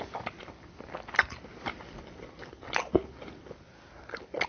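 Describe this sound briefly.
Close-miked eating by hand: chewing and biting with many wet mouth clicks and smacks at an irregular pace.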